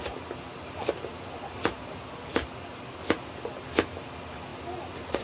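Kitchen knife slicing through daikon radish and knocking on the cutting board: about seven crisp cuts in an even, unhurried rhythm, with a longer pause before the last.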